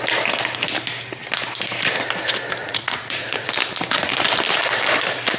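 Foil trading-card pack wrapper being torn open and crinkled by hand: a steady run of irregular crackles and rips that thins out briefly, then grows busier in the second half.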